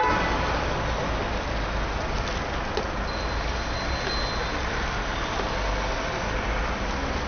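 Steady low background noise of the kind heard at a roadside, opened by a short pitched beep-like tone about a quarter of a second long. A single click follows about three seconds in.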